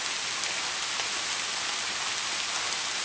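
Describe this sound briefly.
Steady rain falling: a dense, even hiss of drops, with scattered sharper ticks of single drops.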